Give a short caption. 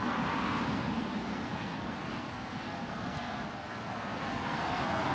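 Steady road-traffic noise from passing cars, a continuous rush that swells and eases several times.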